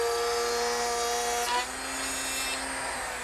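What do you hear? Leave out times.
Electric plunge router cutting a groove in a pine frame piece.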